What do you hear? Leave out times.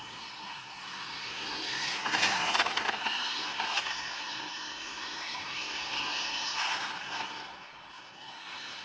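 Brushless electric RC car driving on asphalt: a high motor whine rising and falling with the throttle.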